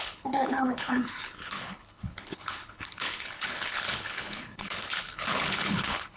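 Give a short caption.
Clear plastic bag of shredded paper crinkling as it is handled and shaken, in short irregular rustles.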